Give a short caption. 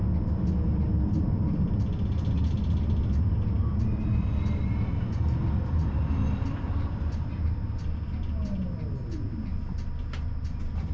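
Siemens Combino tram running on street track.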